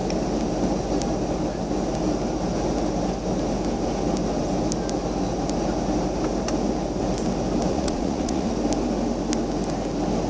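Steady roar of an airliner's jet engines and rushing air, heard from inside the passenger cabin in cruise flight.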